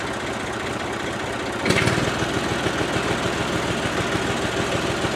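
Massey Ferguson 35 diesel tractor engine running with a steady pulsing beat. About one and a half seconds in it turns suddenly louder and fuller, and stays so.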